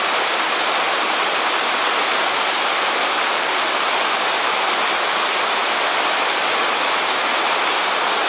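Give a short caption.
Rushing water of a rain-swollen, muddy stream in flood, a loud, steady rush.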